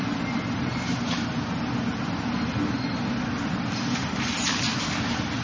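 Steady background rumble with hiss, unchanging, from room noise such as a running fan. A few faint short swishes stand out about one and a half seconds in and again near the end.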